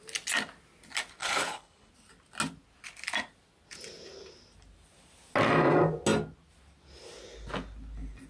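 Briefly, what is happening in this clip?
A table knife and pieces of chocolate-coated wafer biscuit handled on a plate: scattered clicks, light knocks and scrapes of the blade and biscuit against the plate.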